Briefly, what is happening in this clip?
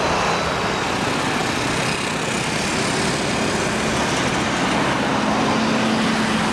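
Twin Pratt & Whitney PT6A turboprop engines of a Beechcraft King Air 350i running steadily at taxi power, a continuous propeller and turbine drone.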